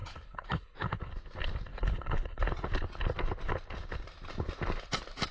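Running footsteps and gear rattling close to a helmet-mounted microphone: a dense run of irregular clicks and knocks over a low rumble, with two sharp cracks about five seconds in.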